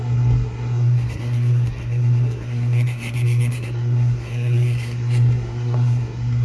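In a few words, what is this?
pencil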